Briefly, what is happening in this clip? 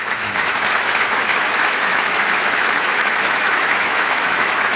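A large audience applauding.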